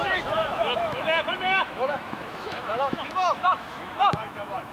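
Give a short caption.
Footballers' voices shouting and calling to each other across the pitch, many short calls overlapping.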